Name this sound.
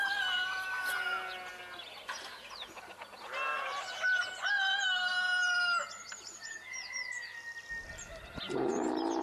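animal calls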